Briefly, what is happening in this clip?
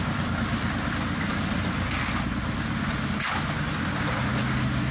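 C3 concrete mixer-pump running with a fast pulsing throb as concrete is pushed out through the delivery pipe.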